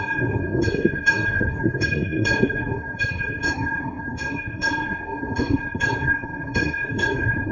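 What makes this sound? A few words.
level crossing bell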